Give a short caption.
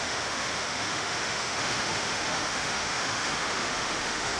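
Rain falling steadily, an even hiss with no breaks or single drops standing out.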